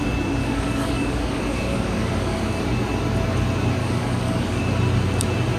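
A steady low mechanical hum with a faint high steady tone over it, and a brief sharp click about five seconds in.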